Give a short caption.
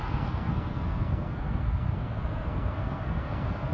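Airbus A340-300's four CFM56-5C turbofan engines at takeoff thrust as the airliner lifts off and climbs out, a loud, steady jet noise.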